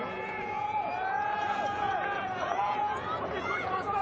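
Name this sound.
crowd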